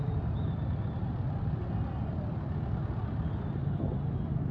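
Road traffic with a bus engine running close by: a steady low rumble.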